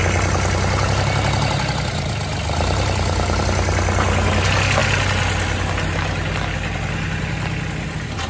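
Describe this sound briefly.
Massey Ferguson 1020 compact tractor's diesel engine running steadily as the tractor is driven, a low, even drone.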